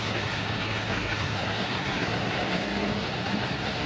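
Piper PA-28's piston engine droning steadily, with rushing airflow, heard from inside the cabin on approach to landing. The low hum gets louder just before the end.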